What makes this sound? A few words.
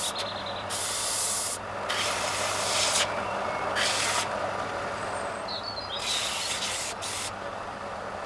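belt sander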